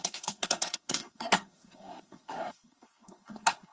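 A spoon stirring hawthorn fruit in water inside large glass jars, knocking and clinking against the glass in a dozen or so irregular strokes.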